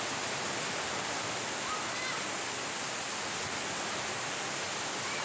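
Heavy rain falling steadily: an even, dense hiss of a downpour with no let-up.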